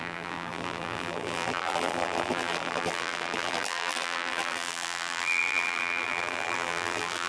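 Ice hockey play: skate blades scraping and carving the ice, a noisy hiss that swells about one and a half seconds in and carries on as players skate up ice. A short, steady high tone sounds about five and a half seconds in.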